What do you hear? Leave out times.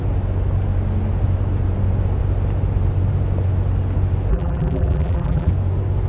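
Steady low hum under an even hiss, with no distinct events.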